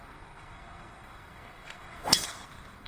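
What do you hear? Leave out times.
A driver striking a golf ball off the tee.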